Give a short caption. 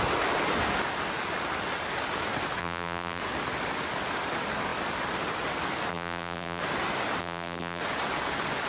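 Heavy rain, a steady dense hiss of a downpour falling on the grass and on the tent and tarp fabric.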